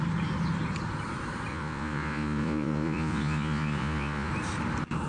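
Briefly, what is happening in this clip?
Domestic tabby cat purring right against the microphone.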